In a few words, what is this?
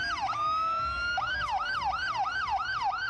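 siren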